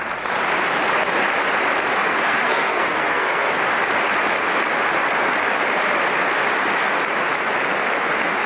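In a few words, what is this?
applause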